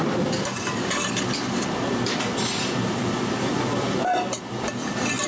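A metal serving spoon scraping and clinking against a stainless steel pan and a ceramic pasta bowl as pasta and sauce are spooned out, in scattered short clatters over a steady low hum.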